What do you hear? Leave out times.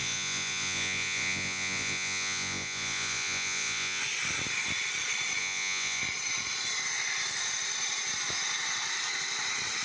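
Two handheld electric angle grinders running together, their discs cutting grooves into a concrete road surface: a steady high-pitched whine with grinding, dipping briefly in pitch as the discs bite.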